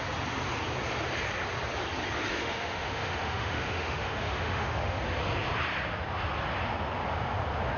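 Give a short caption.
Jet engines of a twin-engine business jet on the runway, running steadily: a broad rumble with a faint high whine.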